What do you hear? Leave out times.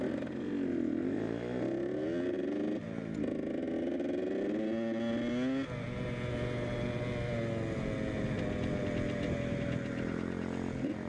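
Yamaha YZ85 two-stroke dirt bike engine accelerating on a trail, its pitch climbing and dropping back again and again as it revs up through the gears.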